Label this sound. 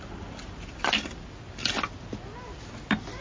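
knocking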